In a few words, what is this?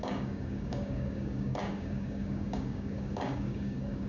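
computer mouse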